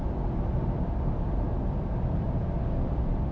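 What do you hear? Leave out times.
Steady cabin noise of a 2023 Chevrolet Colorado ZR2 pickup cruising at highway speed: tyre and road roar with engine hum, heaviest in the low end.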